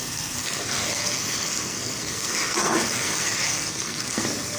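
Beef and masala sizzling as they fry in a metal pot while being stirred with a metal spatula, which knocks sharply against the pot at the start and again about three seconds in. The steady sizzle is the yogurt's liquid cooking off as the meat is fried dry.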